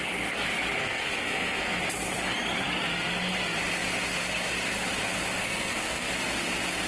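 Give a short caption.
Dump truck's engine running steadily as its raised bed tips out a load of road base material, with a steady low hum and the pitch bending briefly a couple of times.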